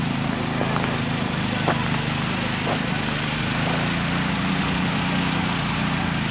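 Small engine running steadily at a low hum, with light ticks about once a second.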